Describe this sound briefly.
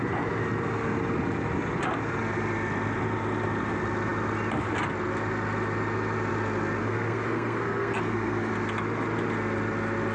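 Diesel engines of a Hitachi excavator and a dump truck running steadily while the truck's bed tips its load of soil.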